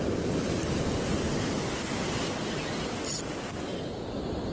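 Sea surf surging and breaking over shoreline rocks in a steady rush, with wind buffeting the microphone.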